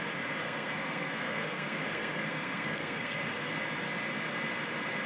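Steady machinery noise: an even hiss with a few faint steady hum tones, the running equipment of a boiler room.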